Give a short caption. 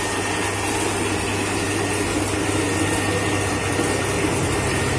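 Electric dough-kneading machine running steadily, its arms churning thick bread dough in a steel bowl.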